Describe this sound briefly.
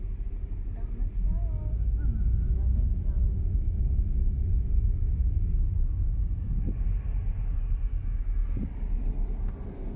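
Steady low rumble of a car's engine and tyres heard from inside the cabin while it drives slowly.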